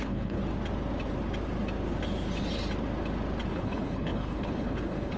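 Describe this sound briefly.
Steady low hum inside a car stopped at a traffic light, with the turn-signal indicator ticking at an even pace.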